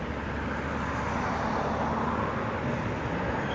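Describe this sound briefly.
Diesel freight locomotive hauling a train of tank wagons, approaching.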